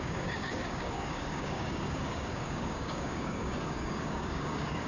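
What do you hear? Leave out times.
Chairlift running, heard from a moving chair: a steady rumble and hiss from the haul rope and chair.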